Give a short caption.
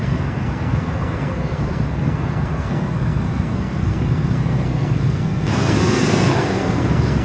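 Stuffed snails grilling in their shells on a grate over the fire: the filling bubbles and sizzles, with a few sharp single pops scattered through.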